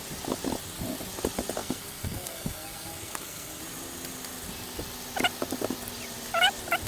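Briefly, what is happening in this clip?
Computer keyboard typing: irregular runs of key clicks.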